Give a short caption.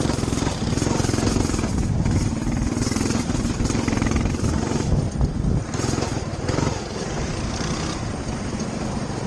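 Coleman BT200X mini bike's small single-cylinder four-stroke engine running as it is ridden over a rough dirt trail. The engine note rises and falls with the throttle, with another mini bike's engine running just ahead.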